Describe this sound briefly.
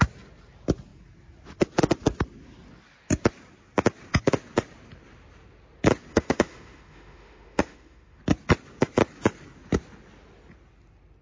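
Aerial fireworks bursting overhead: a rapid, irregular series of sharp bangs in clusters of two to five.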